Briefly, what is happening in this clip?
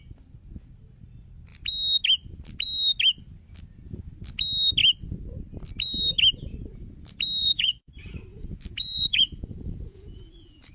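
A caged prenjak songbird calling loudly.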